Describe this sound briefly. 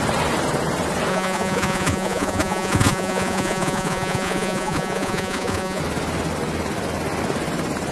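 Rotors and twin turboshaft engines of MH-60R Sea Hawk helicopters running on the ground, a steady dense noise.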